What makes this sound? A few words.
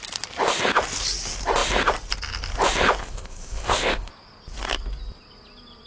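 rustling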